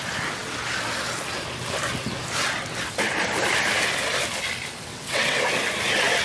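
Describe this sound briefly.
Garden hose spray nozzle jetting water against the plastic walls and doors of a shed: a steady hiss of spray that breaks off briefly a few times.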